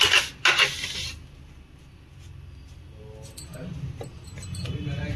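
A steel spoon scraping ground sesame powder out of a mixer-grinder jar into a steel plate, with a couple of sharp knocks against the jar in the first second and a half. After a short pause come scattered light clinks of metal on metal.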